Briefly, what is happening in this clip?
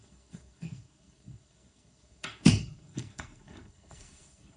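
Small clicks and taps of hands handling the plastic handle of a curling iron while a new power cord's end is seated in its swivel section.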